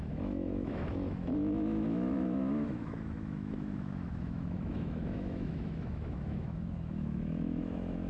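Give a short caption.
Off-road motorcycle engine running under way.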